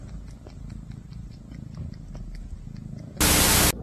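A cat purring, a low, steady rumble close to the microphone. Near the end, a sudden, loud burst of hiss lasts about half a second.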